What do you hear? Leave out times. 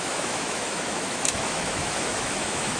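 Nylon cable ties zipped tight by hand: several short, high raspy ratchet pulls over a steady background hiss.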